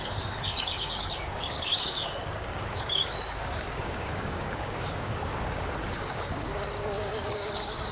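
Woodland ambience: songbirds calling in short chirping phrases, several times through, over a steady hiss of outdoor background noise. A faint low steady tone joins in about three-quarters of the way through.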